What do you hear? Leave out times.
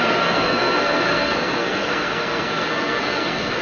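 Sendai Subway 1000N series train running, heard from inside the car: rail and wheel noise under a motor whine of several tones.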